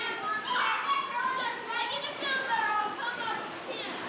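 Several children's voices, high-pitched and overlapping, shouting and chattering as they play in an indoor swimming pool, over a steady wash of moving water.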